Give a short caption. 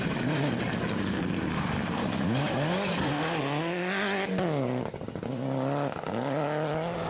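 Rally cars at full throttle on a gravel stage, their engines revving up and dropping back again and again through gear changes as they pass, over the hiss of tyres and thrown gravel.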